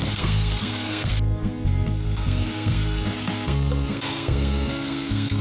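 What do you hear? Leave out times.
Rigatoni pasta deep-frying in hot oil in a stainless steel pot: a loud, steady sizzle of bubbling oil, with metal tongs stirring the pieces.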